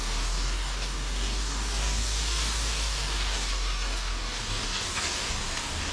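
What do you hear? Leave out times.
Dump truck engine running while a load of crushed gravel pours out of the raised bed through the tailgate, a steady rush of sliding stone over the engine's low drone.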